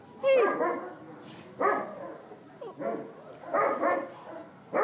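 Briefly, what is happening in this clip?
Dachshunds barking.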